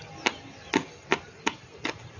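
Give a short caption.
Dry butter grey clay being bitten and chewed close to the microphone.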